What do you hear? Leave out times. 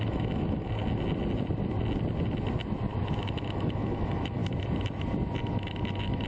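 Honda CB1300 Super Bol d'Or's inline-four engine running steadily at expressway cruising speed, heard from the saddle, with wind rushing over the microphone.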